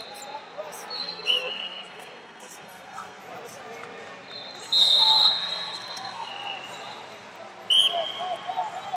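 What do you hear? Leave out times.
Referees' whistles from elsewhere in a wrestling arena: several short and longer blasts at two different pitches.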